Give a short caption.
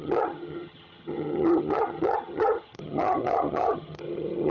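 Large dogs barking with deep barks, from two recordings. The first is a dull, hissy run of quick barks that stops suddenly.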